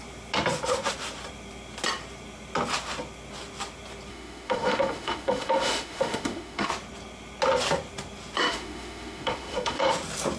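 A cooking utensil scraping and clinking against a pan and a plate as cooked French toast is lifted out onto the plate: irregular scrapes and knocks, the sharpest about ten seconds in.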